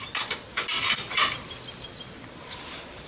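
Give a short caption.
Hand tools clicking and clinking against the metal caster-wheel mount of a sprayer cart, in irregular bursts of sharp clicks.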